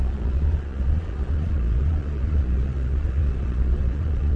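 Steady low rumble of a vehicle in motion.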